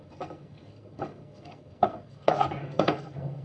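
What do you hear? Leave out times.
Wooden spatula stirring and scraping a thick shredded mixture in a stainless steel saucepan.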